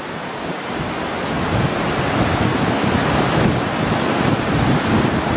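Fast-flowing floodwater of a swollen river rushing past, with wind noise on the microphone. It grows a little louder about one and a half seconds in.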